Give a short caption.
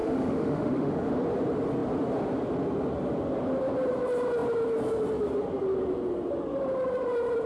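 Metro de Madrid series 8400 train running into the station along the platform: a loud, steady rumble of wheels on rail.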